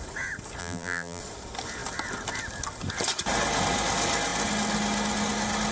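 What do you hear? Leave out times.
Outdoor field sound at a garbage dump, in several cuts. First come scattered short bird calls.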